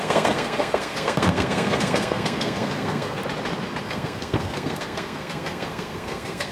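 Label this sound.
fireworks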